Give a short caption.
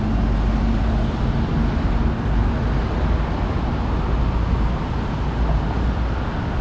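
Road traffic with a steady low rumble; one vehicle's engine note climbs slowly and gets louder.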